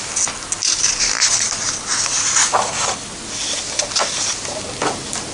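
Paper rustling and scraping as a hand handles a comic book's glossy cover on a wooden table and starts to lift it, with a few sharp taps or clicks, one about a second in and another about four seconds in.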